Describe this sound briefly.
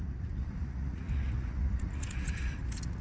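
The 1.6 petrol four-cylinder engine of a 2014 Ford Mondeo idling quietly, a steady low rumble.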